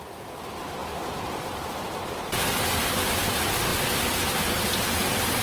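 Water rushing down small river cascades, a steady rush that builds slowly, jumps to a louder, hissier rush about two and a half seconds in, and cuts off abruptly just before the end.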